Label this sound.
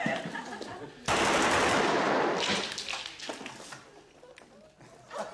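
gunfire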